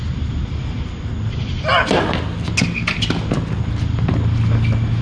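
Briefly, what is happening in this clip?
Tennis ball being hit and bounced during a doubles point on a hard court: several sharp pops of ball on racquet strings and court.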